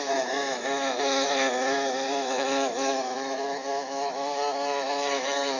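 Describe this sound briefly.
A bee buzzing in flight: a steady buzz whose pitch wavers up and down as it flies about.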